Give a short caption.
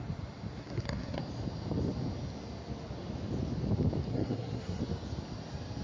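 Outdoor city ambience.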